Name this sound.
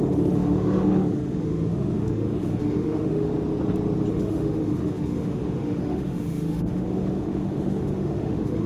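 boat motor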